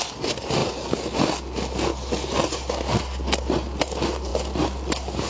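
Packed freezer frost crunching and crackling in many quick, irregular crunches as it is scooped, squeezed in gloved hands and chewed. A steady low hum comes in about one and a half seconds in.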